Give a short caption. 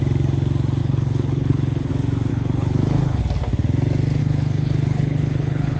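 Motorcycle engine idling, a steady low hum.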